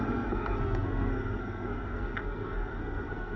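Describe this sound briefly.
Yamaha Royal Star motorcycle's V4 engine running steadily at cruising speed, with a continuous rush of wind and road noise heard from on the bike.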